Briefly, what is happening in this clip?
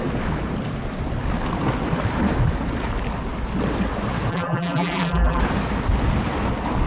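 Sea waves washing against shoreline rocks.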